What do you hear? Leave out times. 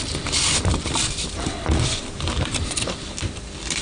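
Handling noise as a battery strap is slid through the underside of a quadcopter frame: rustling of the strap with a few sharp clicks and knocks as the frame is turned in the hands.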